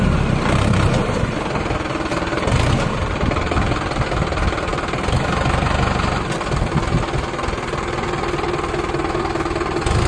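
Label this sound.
diesel engine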